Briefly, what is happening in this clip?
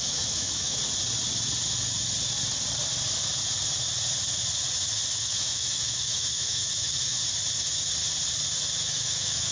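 Steady outdoor insect chorus, a continuous high shrill drone, over a low steady rumble.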